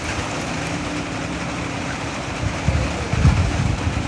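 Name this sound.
water splashing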